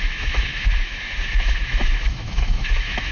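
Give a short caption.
Wind buffeting a GoPro's microphone in a low gusty rumble, with a steady hiss of water rushing under a windsurf board planing across choppy water and small slaps from the chop.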